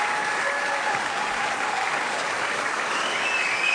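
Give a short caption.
Sustained applause from a large concert-hall audience, a dense even clapping with a few short high whistles cutting through now and then.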